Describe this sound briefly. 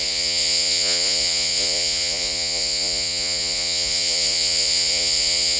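Insects chirring steadily in a high, unbroken band.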